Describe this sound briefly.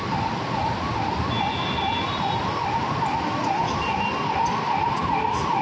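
An emergency vehicle siren wailing.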